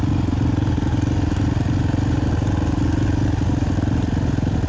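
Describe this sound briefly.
Dirt bike engine running while it is ridden.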